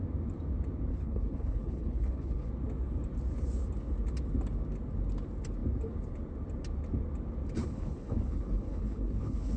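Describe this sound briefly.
Car interior while driving: a steady low rumble of engine and tyres on the road.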